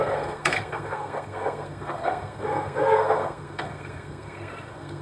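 A steel ladle stirring thickening milk as it boils in a pan. There is a sharp click of the ladle against the pan early on, then soft, irregular stirring and bubbling sounds for about three seconds, another small click, and a low steady hum underneath.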